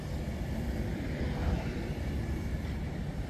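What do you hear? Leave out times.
Avanti West Coast Class 390 Pendolino electric train rolling past along the platform: a steady rumble of wheels and bogies, with a faint steady whine above it.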